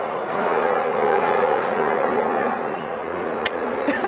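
Steady background din of a busy eatery open to the street, with no speech, and a single short click near the end.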